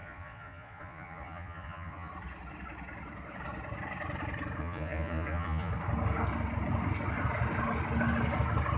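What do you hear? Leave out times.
CC 204 diesel-electric locomotive running as it approaches and passes hauling passenger coaches.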